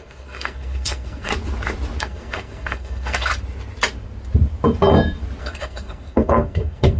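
Pipe-slice cutter being turned around a copper pipe, making irregular metallic clicks and scrapes. From about halfway on come louder knocks as the cut copper pieces are handled and set on a wooden bench.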